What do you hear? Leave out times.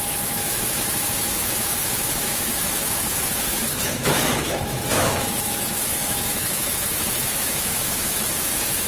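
Automatic chain-link fence weaving machine running: a steady, loud hissing, rattling mechanical noise.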